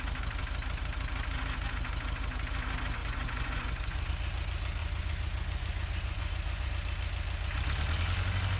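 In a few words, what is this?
diesel engine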